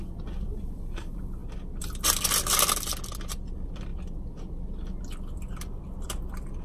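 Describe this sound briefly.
Someone eating fast food.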